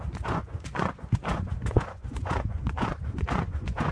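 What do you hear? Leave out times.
Thoroughbred horse galloping on a dirt trail covered in dry leaves.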